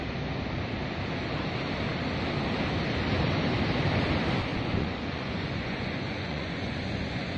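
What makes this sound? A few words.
ocean waves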